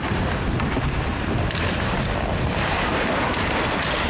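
Ice hockey rink noise: a loud, steady rush with a heavy low rumble and a few sharp knocks.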